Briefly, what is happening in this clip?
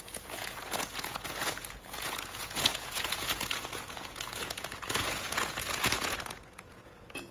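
Newspaper and bubble-wrap packing crinkling and rustling in stretches as crystal stemware is unwrapped by hand, with a few light glass clinks as glasses are set down.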